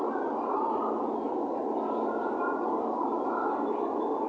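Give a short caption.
Steady room noise, a constant even hiss with a few faint, indistinct sounds over it.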